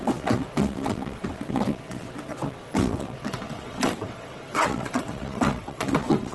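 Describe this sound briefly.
Plastic inner trim panel of a hatchback tailgate being handled and pressed into place by hand.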